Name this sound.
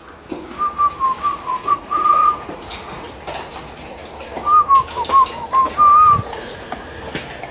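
dog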